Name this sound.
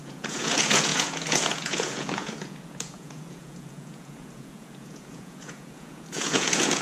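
cheese topping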